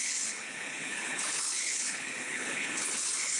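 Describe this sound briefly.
Band saw blade tooth-grinding machine at work.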